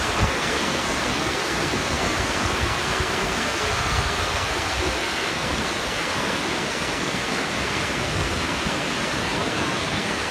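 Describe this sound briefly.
Steady rushing of river rapids and a waterfall: an even hiss of white water.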